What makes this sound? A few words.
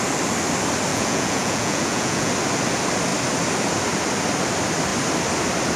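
water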